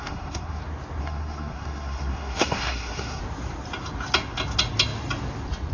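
Light metallic clicks and taps of a socket and extension on exhaust manifold nuts as they are run onto the manifold studs by hand. The clicks are scattered, with a cluster of them about four to five seconds in.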